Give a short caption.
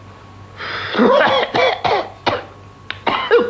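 A rakugo storyteller coughing hard several times in quick succession, after a soft breath.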